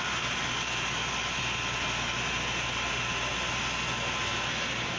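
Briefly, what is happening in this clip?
CHEROKEE SZM-9S nine-motor glass straight-line edging machine running: a steady mechanical hum under an even hiss from its motors and grinding wheels.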